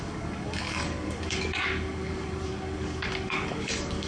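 Eating at a table: a few sharp clicks of a fork and cutlery against a plate, with the mouth sounds of people chewing fried chicken and fish. A faint steady hum runs underneath for a couple of seconds.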